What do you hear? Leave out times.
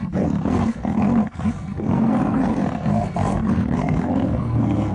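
Big cats, a lion and a tiger, roaring as they fight, almost without pause, broken only by a few short gaps.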